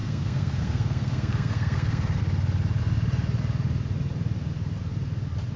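A motor vehicle's engine, swelling to its loudest about two seconds in and fading after, as it passes by.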